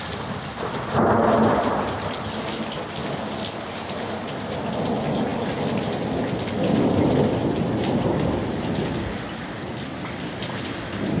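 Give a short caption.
Hail and rain pattering as a dense, steady ticking, with rolls of thunder.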